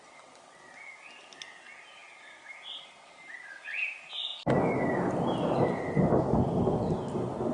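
A bird calls in short rising chirps. About halfway through, a loud rumble of thunder comes in suddenly and keeps rolling, drowning the chirps.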